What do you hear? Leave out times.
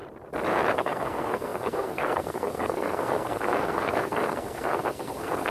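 Rough sea surf breaking on the shore, mixed with strong wind buffeting the microphone.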